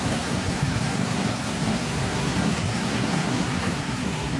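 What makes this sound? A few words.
waterfall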